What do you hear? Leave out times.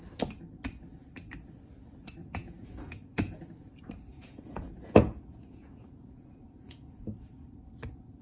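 A wooden rolling pin rolling dough into flat rounds on a plastic cutting board, with scattered sharp knocks and clicks as the pin and dough are handled.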